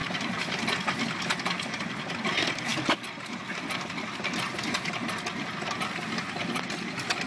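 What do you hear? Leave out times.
Stover hit-and-miss stationary gas engine running.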